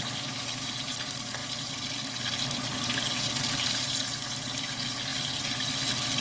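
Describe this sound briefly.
Pot of duck soup boiling on a gas stove: a steady rush of bubbling broth.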